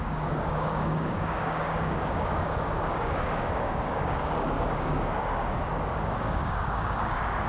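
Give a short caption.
Road noise from a car driving along a city street: a steady low rumble of tyres and wind on the microphone.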